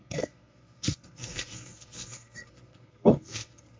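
Small folded paper slips rustling and spilling as they are tipped out of a jar onto a cloth-covered table, in several short bursts. The sharpest and loudest is a brief knock a little past three seconds in.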